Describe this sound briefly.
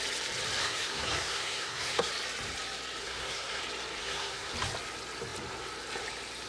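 Chicken pieces sizzling in hot oil in a stainless steel pot while being stirred with a silicone spatula, with a few knocks of the spatula against the pot. The sizzle slowly dies down.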